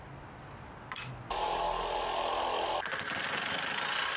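Corded Sawzall reciprocating saw starting up about one and a half seconds in, then cutting through black ABS pipe from about three seconds in with a rapid, even rasp of blade strokes.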